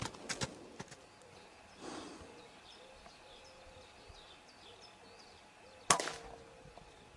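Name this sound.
rifle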